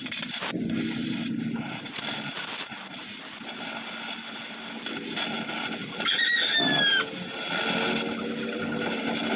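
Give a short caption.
Oxy-fuel gas torch hissing steadily as its flame heats the rusted sheet-steel floor of a tricycle sidecar.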